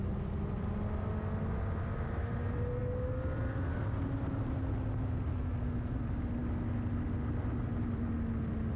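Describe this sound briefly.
Motorcycle engine running under way, its pitch rising and falling with the throttle.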